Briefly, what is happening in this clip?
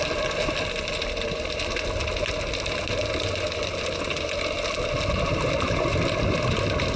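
Underwater sound heard through a camera housing: a scuba diver's regulator breathing.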